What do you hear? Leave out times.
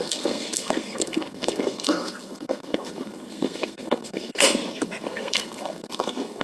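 Close-up chewing and lip-smacking of a man eating chicken curry and roti by hand, with many sharp wet mouth clicks.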